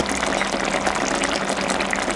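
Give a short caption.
Thick coconut-milk curry sauce bubbling at a simmer in a stainless steel pot, with a silicone spatula stirring through the sauce and beef pieces in wet, sloshing strokes.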